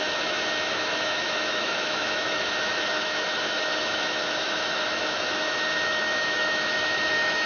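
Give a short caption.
Heat gun blowing hot air steadily onto a circuit board to reflow its solder: a continuous rushing hiss with a steady high whine over it.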